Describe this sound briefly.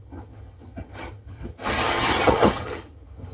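Packaging being handled and pulled off a kitchen item.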